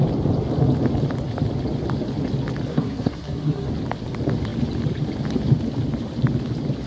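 Heavy rain falling, with close drops ticking sharply, over a low rumble of thunder that slowly fades away.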